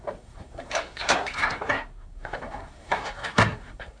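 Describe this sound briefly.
A setter tearing and chewing a thin cardboard box: irregular ripping and crunching of cardboard, in uneven bursts.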